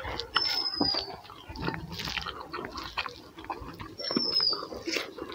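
Close-up chewing and mouth sounds of a person eating rice and curry by hand, with soft clicks of fingers working the food on the plate. A short high whistle that falls in pitch comes twice, about half a second in and about four and a half seconds in.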